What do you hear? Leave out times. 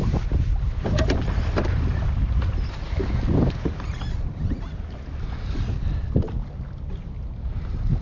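Wind buffeting the camera microphone in a steady low rumble, with frequent small slaps of choppy water against the kayak's hull.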